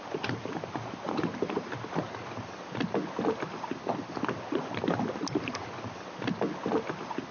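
Choppy lake water lapping and splashing, with many small irregular slaps of wavelets close by.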